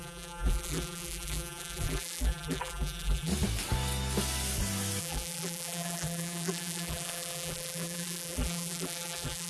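Chicken fillets frying in coconut oil in a nonstick pan, sizzling steadily, while a spatula scrapes the pan and turns them.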